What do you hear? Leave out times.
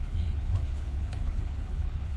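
Steady deep rumble of a moving vehicle's engine and road noise while driving through city traffic, swelling slightly now and then.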